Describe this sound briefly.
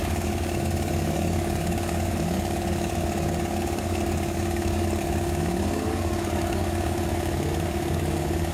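Racing car engines idling in a slow-moving queue, with revs rising and falling in short throttle blips.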